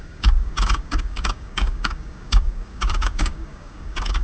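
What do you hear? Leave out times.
Typing on a computer keyboard: irregular keystrokes, some in quick runs, as a command line is typed and entered.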